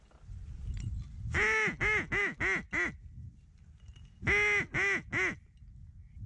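Loud mallard-type duck quacks: a run of five quick, slightly falling quacks, then three more about a second and a half later.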